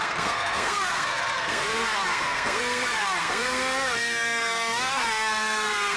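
A class 0-54 racing chainsaw with an expansion pipe, running loud: revved hard in quick up-and-down blips, then held at full revs from about three and a half seconds in as it cuts through the timber beam, its pitch dipping briefly a couple of times under load.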